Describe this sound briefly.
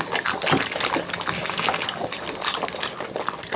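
Close, wet eating sounds of people eating melting ice cream: scattered lip smacks, slurps and small clicks, with light crinkling of a wrapper.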